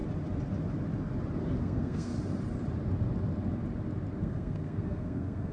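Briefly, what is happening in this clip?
Steady road noise of a car at highway speed, heard from inside its cabin.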